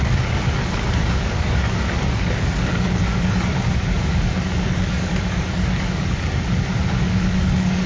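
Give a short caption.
Steady rain falling on leafy trees, an even hiss.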